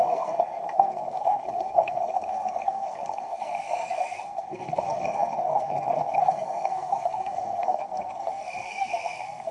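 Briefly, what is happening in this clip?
Underwater water noise picked up by the camera: a steady gurgling rush that swells louder now and then.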